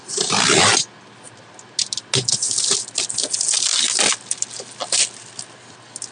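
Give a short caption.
Clear plastic shrink-wrap being slit and torn off a cardboard box: irregular bursts of ripping and crinkling plastic with short pauses between them.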